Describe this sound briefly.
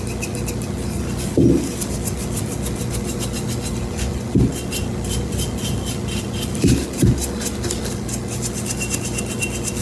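Stiff flat paintbrush dry-brushed back and forth over a ceramic figurine: faint, rapid scratchy bristle strokes, with a few soft knocks as the piece is handled.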